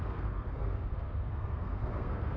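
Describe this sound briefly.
Steady, loud, fluttering low rumble of outdoor background noise in an urban creek.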